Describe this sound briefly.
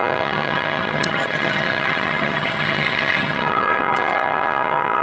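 Diesel locomotive's multi-chime air horn sounding two long blasts, the first louder, over the steady rumble of a passing freight train.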